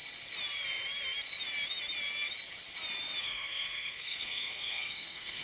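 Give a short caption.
Small benchtop table saw running, its motor whining steadily while boards are fed through the blade to cut 45° mitres. The whine dips slightly in pitch several times as the blade takes the wood.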